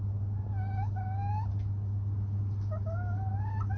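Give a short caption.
A chicken calling.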